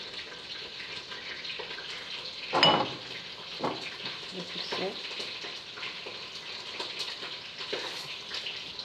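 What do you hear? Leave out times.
Steady sizzle of chicken drumsticks frying, with a few sharp clinks and knocks of a metal spoon against a plate.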